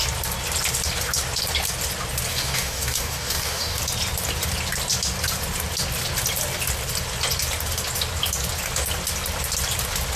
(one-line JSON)
{"title": "Cdad. Jardin Lomas de Palomar, Buenos Aires, Argentina - rain in my garden", "date": "2016-07-02 18:08:00", "description": "I left my Zoom H2 under the eave for some minutes while rain was falling. There's a distant plane, some very weird-sounding dogs barking, some birds, and lots of drips and drops everywhere.", "latitude": "-34.59", "longitude": "-58.59", "altitude": "24", "timezone": "America/Argentina/Buenos_Aires"}